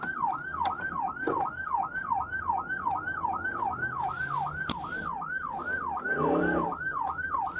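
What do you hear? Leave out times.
Emergency vehicle siren in a fast yelp.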